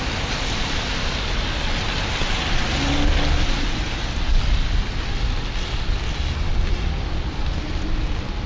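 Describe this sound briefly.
City street traffic on rain-wet roads: car tyres hissing on wet pavement, swelling and fading as vehicles pass, over a steady low rumble.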